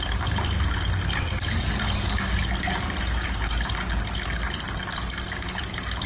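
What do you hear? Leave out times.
Water pouring from a clear plastic tube into a plastic basin of water: a steady running splash.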